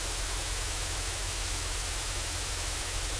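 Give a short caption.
Loud, steady static hiss with a low hum beneath it, unchanging throughout.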